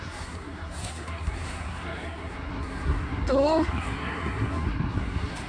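Wind rumbling on a phone microphone outdoors, a low steady buffeting. A short high voice calls out once, a little past halfway.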